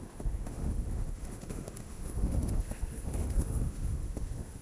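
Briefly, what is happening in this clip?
Trials motorcycle rolling slowly down a rough grassy slope.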